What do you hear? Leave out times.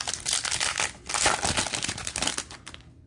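Foil wrapper of a Bowman Chrome baseball card pack crinkling and tearing as the pack is opened and the cards are pulled out. Two spells of dense crackling.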